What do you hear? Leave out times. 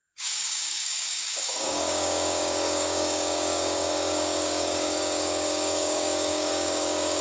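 Toyota Yaris engine running at a steady idle during an engine decarbonising treatment, with a loud steady hiss of compressed air through the pressurized cleaning-fluid canister.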